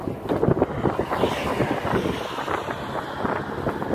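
Wind buffeting a phone microphone, heard as a continuous, irregular crackling rustle.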